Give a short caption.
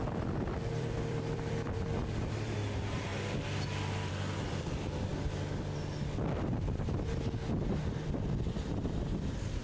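Wind rushing over the microphone of a moving vehicle, with its small engine humming steadily underneath.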